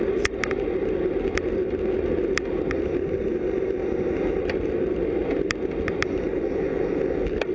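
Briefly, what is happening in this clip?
Steady rush of wind and road noise from a racing bicycle at speed, heard on a helmet- or bike-mounted action camera, with scattered sharp clicks and ticks, some coming in short clusters.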